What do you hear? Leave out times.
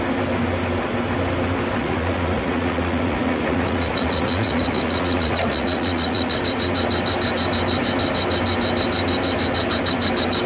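Metal lathe running with its four-jaw chuck spinning.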